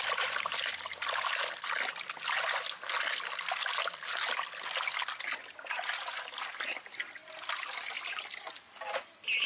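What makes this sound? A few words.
water splashing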